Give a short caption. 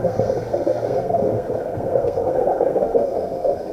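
Scuba breathing heard underwater.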